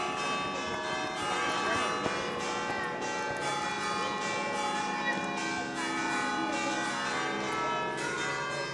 San Salvatore GE, Italie - Basilica San Salvatore dei Fieschi
On the forecourt of the church, after the service, children are running with the bells ring.
Sur le parvis de la basilique, après la messe, des enfants courent et les cloches sonnent.
30 October, ~12:00